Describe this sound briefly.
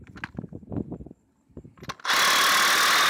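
Handheld power tool with a 19 mm socket spinning wheel lug nuts off. It runs in short bursts.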